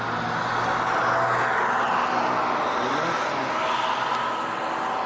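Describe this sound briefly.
Traffic noise of a car on the move, with a vehicle passing close by.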